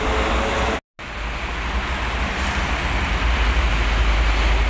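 Heavy toll-road traffic: a steady rumble of trucks and buses passing close by. The sound breaks off for an instant about a second in.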